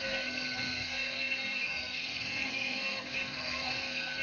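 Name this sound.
CNC router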